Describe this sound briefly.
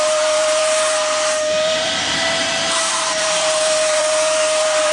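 Vacuum cleaner running steadily while its nozzle is passed over a dog's coat.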